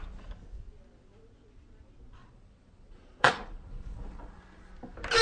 Opechensky Posad, Novgorodskaya region, Russia - Opechensky Posad July 28 2013 summer day door
Loud and awesome door squeak!